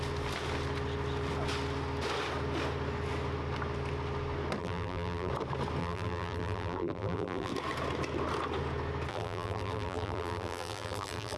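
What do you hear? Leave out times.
Peterbilt Heil rear-loader garbage truck's engine running steadily, with repeated knocks and clacks of plastic garbage cans being tipped and banged against the rear hopper.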